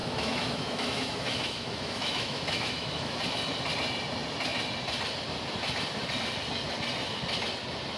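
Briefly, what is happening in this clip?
A WAP-7 electric locomotive and its train of air-conditioned passenger coaches running past close by, with a loud, steady rush of wheels on rail and a continuous clatter as the wheels cross rail joints.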